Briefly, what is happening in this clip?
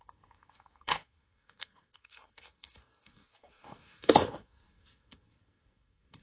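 Hands handling paper and small craft tools on a cutting mat: a short rustle.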